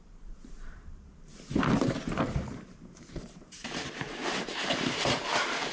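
Wrapping paper rustling and crinkling as a present is unwrapped by hand, starting about one and a half seconds in and going on as a run of crackles.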